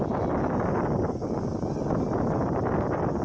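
Wind buffeting the camera microphone, a loud, steady low rumble.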